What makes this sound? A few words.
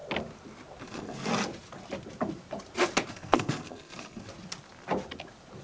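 knocking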